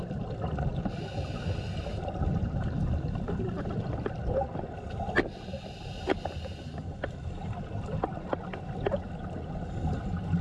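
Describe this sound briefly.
Scuba breathing heard underwater.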